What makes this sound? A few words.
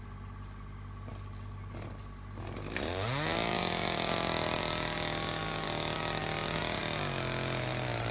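chainsaw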